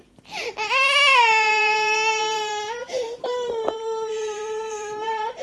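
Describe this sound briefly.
Toddler crying in long, loud wails, three in a row.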